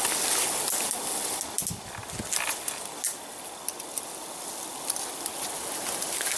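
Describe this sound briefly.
Wood campfire crackling, with scattered sharp pops over a steady hiss.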